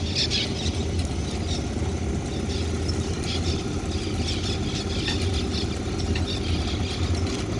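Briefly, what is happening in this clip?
Boat's outboard motor running steadily at an even pitch.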